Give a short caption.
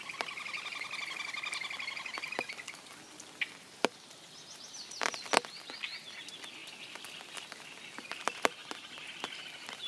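Spring rain falling around a forest pond: steady light hiss with many single loud drops striking close by at irregular moments.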